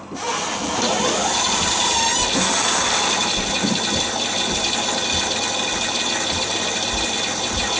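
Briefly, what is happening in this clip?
Miele Professional PW6055 washing machine taking in water for its prewash.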